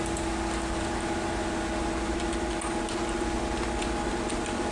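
Computer keyboard keys clicking faintly and sparsely as a password is typed, over a steady machine hum with a few steady tones.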